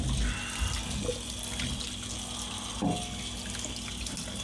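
Water running from a kitchen sink sprayer into a stainless steel sink as a wet dog is rinsed, with one brief knock about two-thirds of the way through.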